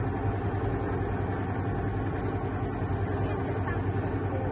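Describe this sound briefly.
Boat engine running steadily at an even speed, a constant low drone with a few faint clicks over it.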